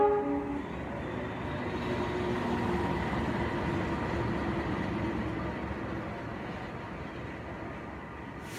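A diesel locomotive's horn blast ends just under a second in. The locomotive and its passenger coaches then roll past at low speed with a steady rumble of engine and wheels, loudest a few seconds in and slowly fading.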